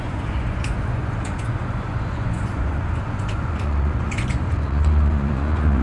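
Low rumble of road traffic on the street, swelling about four seconds in, with scattered small clicks of cats crunching dry kibble.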